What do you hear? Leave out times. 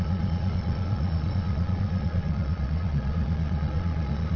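CSX freight train's steel rock hopper cars rolling past close by.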